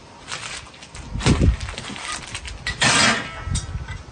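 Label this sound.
outdoor ambience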